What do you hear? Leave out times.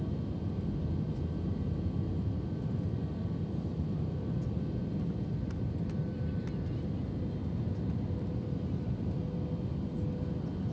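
Jet airliner cabin noise on final approach: a steady roar with a faint engine hum.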